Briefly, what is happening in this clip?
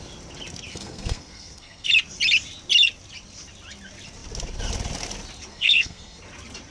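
Budgerigars chirping in short, scattered high calls.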